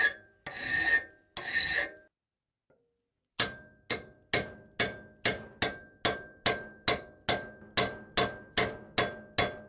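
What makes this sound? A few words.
scraping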